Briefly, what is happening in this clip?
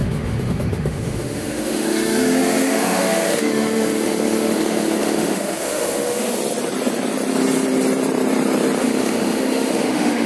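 Two-stroke Kawasaki Ninja 150 RR sport motorcycles running on the road, their engines revving up and down so the pitch keeps rising and falling.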